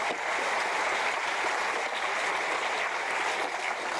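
Audience applauding steadily at the close of a talk.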